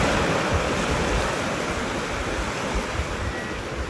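Sea waves breaking and washing up a sandy beach, a steady rush of surf that swells just after the start and then eases a little, with low thumps of wind buffeting the microphone.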